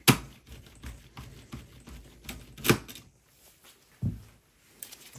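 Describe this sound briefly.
Scattered sharp clicks and light knocks of a screwdriver and handling against a desktop PC's sheet-metal chassis as a screw is worked out.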